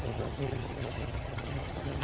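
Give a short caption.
Off-road jeep heard from inside the cabin while driving a rough dirt track: a steady low engine and road rumble.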